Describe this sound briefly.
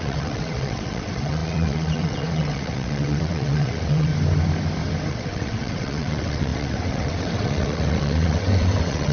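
Nissan Serena C27 engine idling, heard up close at the belt-driven alternator and pulleys: a steady low hum that swells and dips unevenly.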